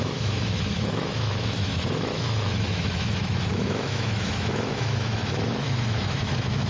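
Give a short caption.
A motorcycle engine running continuously, its pitch wavering up and down.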